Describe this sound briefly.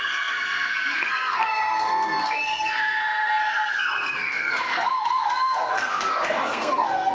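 A group of young children shouting and squealing together in long, high-pitched cheers.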